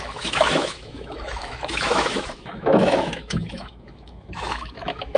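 Water being bailed out of the bottom of a wooden canoe with a plastic bailer: a series of scoops and splashes, about five, as each load is tipped out.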